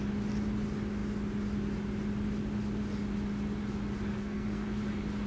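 Fendt 724 tractor's six-cylinder diesel engine running steadily under load while pulling a six-furrow plough, a constant drone with an even low hum.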